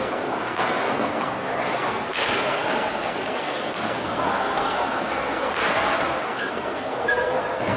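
Badminton rally: rackets strike the shuttlecock with sharp cracks at irregular intervals, with short shoe squeaks on the court floor, over a steady murmur of crowd in the hall.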